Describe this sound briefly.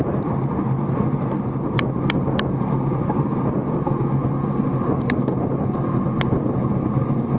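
Steady rush of wind and tyre rumble picked up by a bicycle-mounted camera on a road bike riding at about 35 km/h, with scattered sharp clicks.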